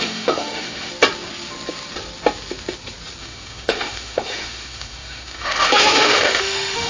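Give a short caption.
A metal spatula scrapes and taps sharply against a steel wok while paste fries and sizzles in the oil.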